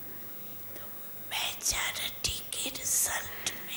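A faint steady low hum, then from about a second and a half in a voice whispering breathy, unvoiced syllables into a microphone, with small mouth clicks.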